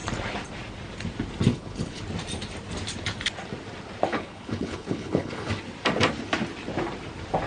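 A canvas tote bag being packed by hand: fabric rustling with irregular light knocks and taps as objects go in.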